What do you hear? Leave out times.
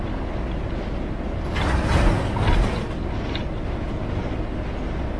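Front-engine Yangtze River Jingcheng city bus heard from inside, its engine running under a steady drone. Four short bursts of rattling and creaking from the bus body and fittings break through.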